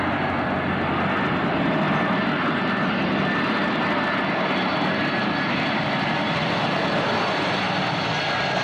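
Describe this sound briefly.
Boeing 747 jet engines on final approach. The high whine falls in pitch as the first jumbo passes overhead.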